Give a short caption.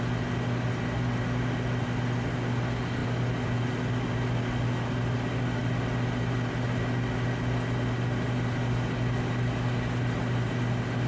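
Steady low mechanical hum at one constant pitch over a faint hiss, unchanging throughout.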